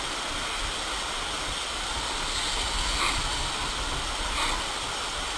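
Steady rushing noise from wind on the microphone of a camera carried downhill by a skier, mixed with skis sliding over snow.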